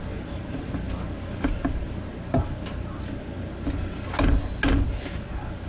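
Kitchen items being handled: scattered light clicks and knocks, then two louder knocks about half a second apart near the end.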